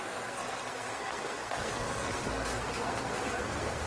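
A pot of water with basmati rice boiling on an electric stove, a steady watery hiss, with a low hum coming in about halfway through.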